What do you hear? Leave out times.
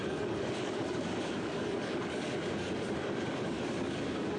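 CSX mixed freight train cars (covered hoppers, gondolas and autoracks) rolling steadily past, wheels clattering over the rail joints.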